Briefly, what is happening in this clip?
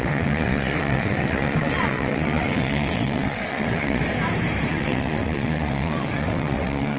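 A large wheeled street-theatre machine moving through a crowd, a steady mechanical rumble, with crowd chatter underneath.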